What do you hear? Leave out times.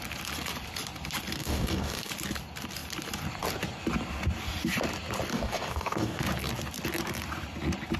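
Close-up rustling and crinkling of paper sticker sheets and plastic-wrapped sticker packs being handled, with many irregular small taps and crackles.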